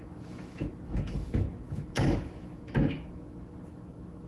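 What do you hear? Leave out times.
Single-stage reloading press being worked to crimp .357 Magnum cartridges: scattered metal clicks and clunks from the handle and ram, and brass cases knocking as they are set into and taken out of the shell holder and a plastic loading block.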